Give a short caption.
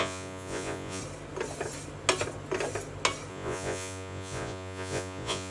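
Wooden spatula stirring dry vermicelli as it roasts in a non-stick kadhai: irregular scraping and light tapping against the pan.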